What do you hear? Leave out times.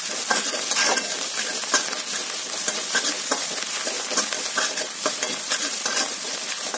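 Shredded cabbage and green peppers sizzling in hot oil in a kadhai, with a metal spatula stirring and scraping against the pan.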